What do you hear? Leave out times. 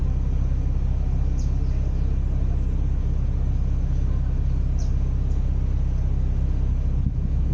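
Steady, unchanging low engine rumble, a deep drone with a few faint high ticks scattered through it.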